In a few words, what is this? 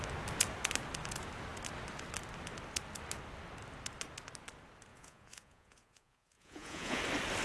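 lake waves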